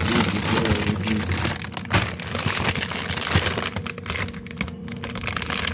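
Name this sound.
plastic bag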